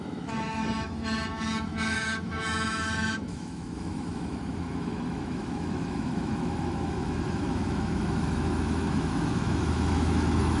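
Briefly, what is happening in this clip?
Heavy diesel truck engine running as a steady low drone.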